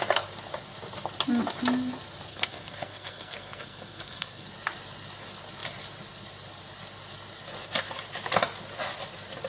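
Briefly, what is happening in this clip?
Food frying in a pan with a steady sizzle, broken by scattered clicks and the crinkle of plastic seasoning packets being handled.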